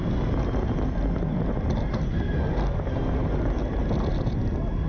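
Roller coaster train running along its steel track, a continuous rumble, with wind buffeting the ride-mounted camera's microphone.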